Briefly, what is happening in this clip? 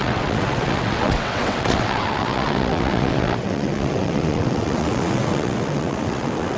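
Sea surf breaking on a beach with wind, the wash swelling and ebbing.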